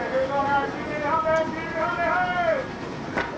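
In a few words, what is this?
shouting voices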